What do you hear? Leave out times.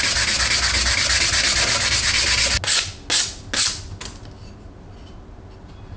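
Wooden tomahawk handle being hand-sanded with a small sanding pad.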